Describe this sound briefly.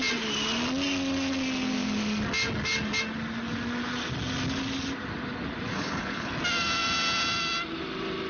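Car engines running on a film soundtrack, their pitch wavering up and down.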